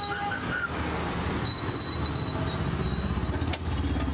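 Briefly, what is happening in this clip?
A motor vehicle engine running in street traffic.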